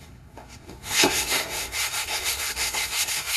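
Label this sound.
hand filing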